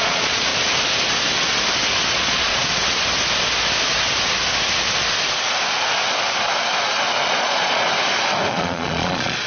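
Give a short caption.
Nitrous oxide/HTPB hybrid rocket motor static firing.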